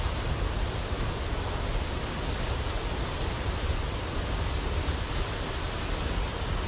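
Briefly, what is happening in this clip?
Waterfall water crashing and rushing, a steady, dense noise heaviest in the low end that stays even throughout.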